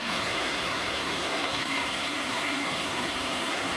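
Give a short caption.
Cordless battery drill running at high speed, boring a hole through a plastic mounting panel.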